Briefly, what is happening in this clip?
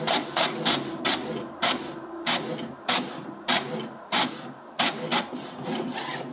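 Desktop inkjet printer printing a page.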